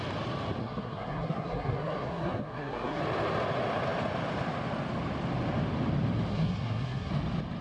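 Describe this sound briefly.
Shivering Timbers, a CCI wooden roller coaster, with its train running over the wooden track.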